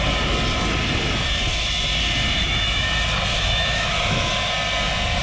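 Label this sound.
tractor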